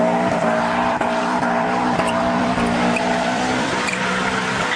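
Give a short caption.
Rally car engine revving up and down in swoops, with tyre skidding, in short clips cut together with abrupt breaks. In the last clip the engine holds a steadier note that rises slowly.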